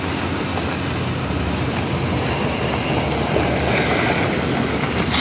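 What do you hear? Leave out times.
Steady low rumble with wind on the microphone.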